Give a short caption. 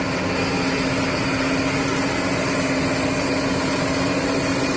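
John Deere self-propelled forage harvester working under load, chopping standing maize and blowing the chopped silage out of its spout into a trailer. It makes a loud, steady drone with a low hum.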